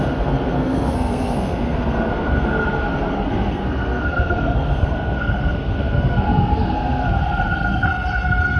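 TTC Bombardier T1 subway train running along the station platform: a loud, steady rumble of wheels on rail, with thin high-pitched tones coming and going above it. The noise drops off near the end.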